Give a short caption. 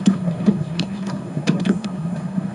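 Cordless impact wrench running lug nuts off a truck wheel.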